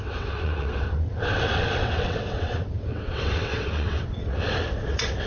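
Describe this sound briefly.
Slow, steady breathing close to the microphone.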